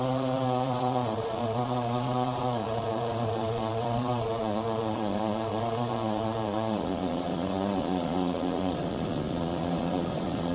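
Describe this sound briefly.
Hose-fed TorcUP power torque wrench running on a truck's wheel lug nuts, its motor pitch rising and falling as it works under load.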